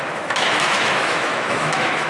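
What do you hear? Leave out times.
Ice hockey skates scraping and carving across the ice.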